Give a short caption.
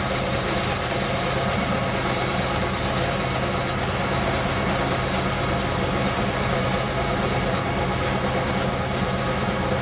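Steady engine drone with road and wind noise, heard from inside a car driving alongside a diesel freight train at a constant pace.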